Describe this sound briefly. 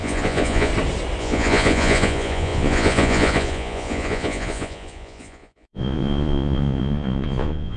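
An electric passenger train approaching on the rails.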